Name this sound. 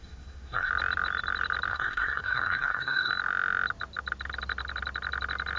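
frog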